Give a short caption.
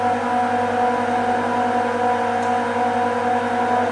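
Refrigeration compressors running: a loud, even machine hum with several steady tones.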